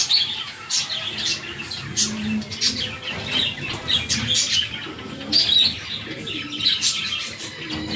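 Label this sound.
bird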